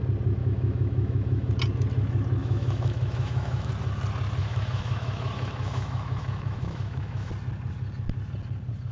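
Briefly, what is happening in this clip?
Pickup truck engine idling with a steady low throb. A few sharp knocks stand out over it.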